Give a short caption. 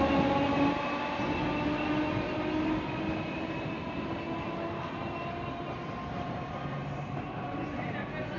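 A Class 315 electric multiple unit pulling away and accelerating. Its thyristor-controlled traction motors give several stacked whines that climb steadily in pitch.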